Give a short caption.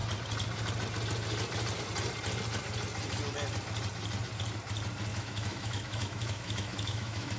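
1959 Harley-Davidson FLH Panhead's 74 cubic inch V-twin kick-started, catching at once with a loud, lumpy rumble.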